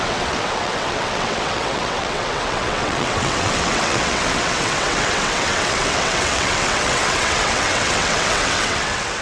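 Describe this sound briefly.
Water rushing and splashing around an inflatable cloverleaf raft as it slides through an enclosed tube waterslide and a funnel.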